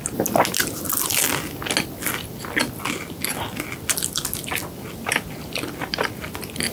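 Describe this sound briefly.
Close-miked eating of a crisp honey apple croffle: sharp, crackling crunches of the caramelised waffle-pressed pastry crust as it is bitten and torn, with chewing in between. The crunches come irregularly, a few of them louder than the rest.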